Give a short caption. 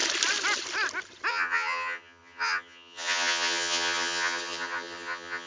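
A flock of long-tailed ducks calling: many overlapping nasal, yodelling calls, each note rising and falling.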